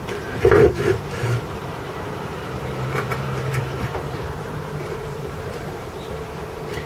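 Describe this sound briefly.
Carving knife cutting chips from wood: short scraping cuts in scattered groups.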